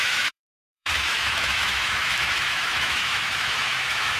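HO scale model train running on its track with a steady, hiss-like rolling noise. It cuts to silence for about half a second, about half a second in, then resumes.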